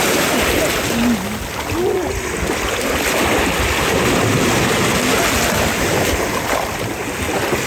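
Small sea waves lapping and splashing against a concrete breakwater and rocks in the shallows, with wind buffeting the microphone.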